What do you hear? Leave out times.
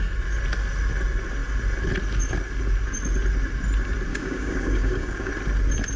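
Mountain bike ridden on a dirt singletrack, heard from a camera on the bike: wind buffeting the microphone over the rumble of the tyres on the dirt.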